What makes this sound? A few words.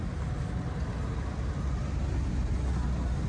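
traffic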